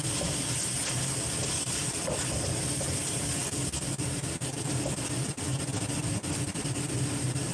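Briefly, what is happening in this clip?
Celtuce and sliced beef sizzling in a stainless steel wok, with a spatula scraping and tossing the stir-fry, over a steady low hum.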